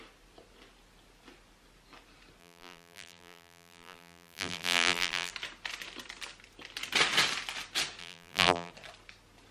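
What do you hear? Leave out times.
Fried plantain chips being eaten by hand: scattered sharp crunches and clicks as chips are picked from glass bowls and bitten.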